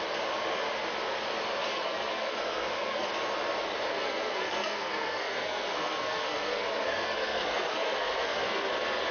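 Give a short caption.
Liectroux LL-302 robot vacuum cleaner switched on by its button: a click or two.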